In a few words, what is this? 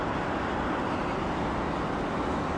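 ambient roar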